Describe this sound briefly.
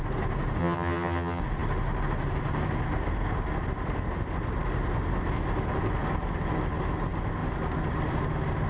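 Single-engine light airplane's engine and propeller running steadily while the plane taxis along the runway, heard from inside the cockpit.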